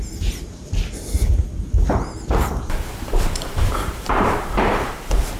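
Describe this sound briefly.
Handling noise from carrying a cardboard box through a house: irregular soft footsteps, bumps and scuffs of the box against hands and camera.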